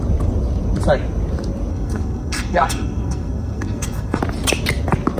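Tennis play on an outdoor hard court: a quick run of sharp, faint knocks in the second half from the ball being struck and bouncing, mixed with sneaker footsteps on the court surface.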